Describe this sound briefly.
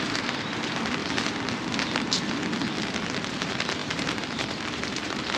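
Steady city street ambience heard while walking on a brick sidewalk: a continuous hiss with scattered light clicks and taps.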